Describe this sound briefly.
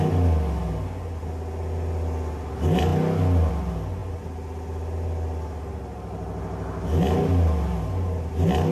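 Ram 1500's 5.7-litre Hemi V8 with eTorque on its stock exhaust, heard at the tailpipes.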